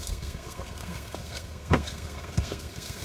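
Wind rumbling on the microphone, with scattered light knocks and rustles as coconut fronds and wooden poles are handled on a hut's roof frame; the sharpest knock comes about one and a half seconds in.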